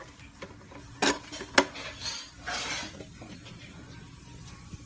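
Hard plastic clattering as a plastic cricket keeper and tub are handled to tip live crickets in for a lizard: two sharp clacks about half a second apart, then a rattling scrape.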